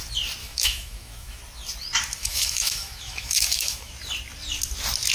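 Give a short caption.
Fish flopping and thrashing on grass and dry leaves, in irregular bursts of rustling and slapping.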